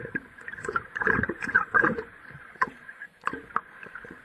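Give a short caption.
Muffled underwater sound from a submerged action camera in a lake margin: water moving, with many irregular small clicks and knocks.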